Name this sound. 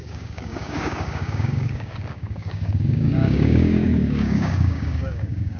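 vehicle engine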